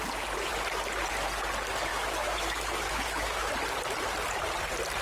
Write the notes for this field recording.
stream sound, Brook, Zoom H6 XY